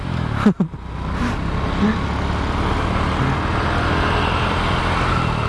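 Suzuki Smash 110's small single-cylinder four-stroke engine running at a steady cruise, with steady wind and road noise. There is one short falling sound under a second in.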